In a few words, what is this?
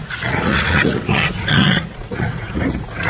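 puppy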